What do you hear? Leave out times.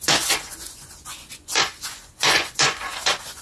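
Thin phyllo pastry sheets rustling and crinkling as they are rolled up by hand, in a dozen or so irregular short bursts.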